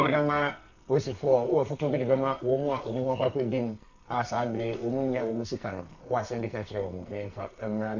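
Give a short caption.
A man speaking continuously, with a faint steady high-pitched whine behind his voice.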